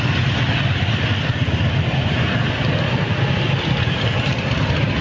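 Steady road traffic noise with motorbike engines running close by, a continuous low engine rumble with no pauses.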